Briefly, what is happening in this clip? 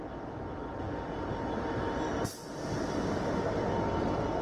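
Freightliner Class 66 diesel locomotive.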